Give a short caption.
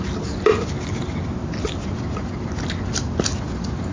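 An opossum chewing and crunching an ice cream drumstick's waffle cone.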